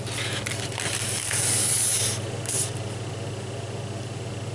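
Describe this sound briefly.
A comic book's paper page being turned.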